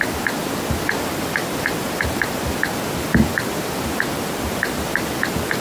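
Typing on a smartphone's on-screen keyboard: faint, short ticks, one per key press, coming at an uneven pace of two or three a second, with one louder knock about halfway through.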